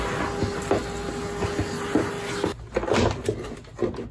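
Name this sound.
vacuum cleaner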